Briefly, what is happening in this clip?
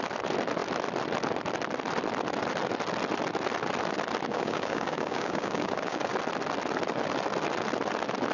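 Steady rushing noise heard from inside a moving car, with a dense fine crackle all through and no let-up.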